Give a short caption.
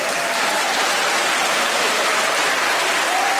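An audience applauding steadily and loudly.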